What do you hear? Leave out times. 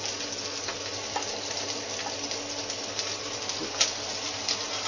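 Sliced onion frying in a wok, a steady sizzle with scattered pops and crackles.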